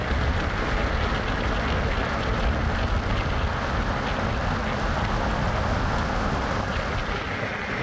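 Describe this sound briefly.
Steady rushing noise of a loaded bicycle and trailer rolling fast down a steep road tunnel: wind on the microphone and tyre noise, with a few knocks along the way.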